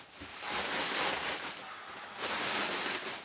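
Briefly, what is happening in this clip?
Clear plastic stretch wrap and bubble wrap crinkling and rustling as it is pulled and bunched off a box, in several long stretches with short pauses between.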